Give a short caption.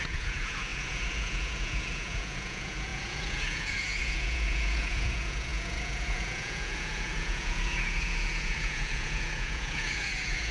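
Go-kart engine heard close up from onboard, running hard throughout, its pitch rising and falling over and over as the kart speeds up on the straights and slows for the corners.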